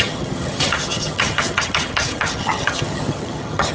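Chalk on a blackboard: a drawn scraping stroke right at the start, then a quick run of short chalk taps and scratches, several a second, as marks are written.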